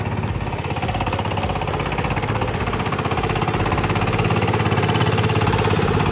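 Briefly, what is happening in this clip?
22-horsepower Chinese diesel engine of a homemade boat-hulled paddy tractor running hard under load as it ploughs through deep mud, a steady rhythmic diesel knock.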